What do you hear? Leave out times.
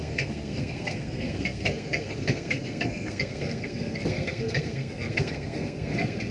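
Steady rushing noise with a low rumble and scattered faint crackles, typical of wind buffeting a phone microphone outdoors.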